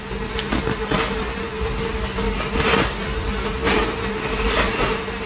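Soft, faint clicks and rustles of a crochet hook being worked through cotton yarn to secure the yarn end, over a faint steady hum.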